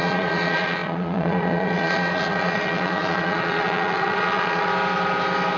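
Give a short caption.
Diesel locomotive running close up, its engine a steady drone under wind and rail noise.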